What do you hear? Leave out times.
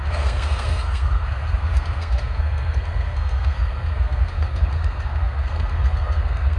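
HO-scale Athearn blue box model diesel locomotives running on the layout track, giving a steady low rumble with running noise.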